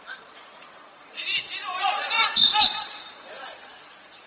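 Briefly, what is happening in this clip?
Players shouting across a football pitch.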